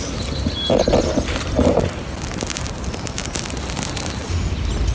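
Dry twigs and brush kindling being handled over a freshly lit tinder bundle: two short rustles about a half and one and a half seconds in, then a string of sharp little clicks and snaps.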